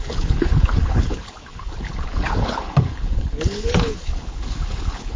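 Kayak paddle strokes dipping and splashing in shallow river water as the boat moves through a narrow channel, with wind rumbling on the microphone. A short rising-and-falling call sounds about two-thirds of the way through.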